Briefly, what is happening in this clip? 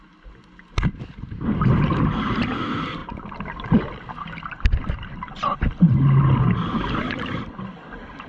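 A scuba diver breathing underwater through a regulator.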